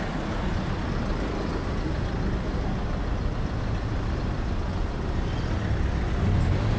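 Street traffic: a steady noise of passing vehicles, with a heavy engine rumble growing louder about two-thirds of the way through.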